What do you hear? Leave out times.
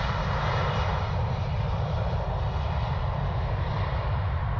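Bombardier CRJ900 regional jet's two rear-mounted GE CF34 turbofans spooling up for takeoff, heard over a steady low rumble.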